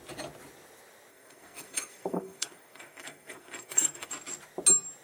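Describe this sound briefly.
Ratchet and spanner clicking and clinking on the steel fittings of a blind bearing puller as it is loosened.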